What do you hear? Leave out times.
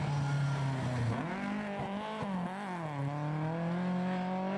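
Rally car engines revving hard as cars come through a corner one after another, the pitch climbing and dropping again and again with throttle and gear changes, with some tyre squeal.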